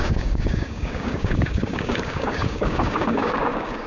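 Downhill mountain bike clattering at speed over rough ground: a rapid, irregular run of knocks and thuds from the tyres and frame, with wind buffeting the microphone.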